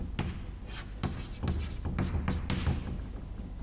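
Chalk writing on a blackboard: a quick run of short strokes and taps that stops about three seconds in.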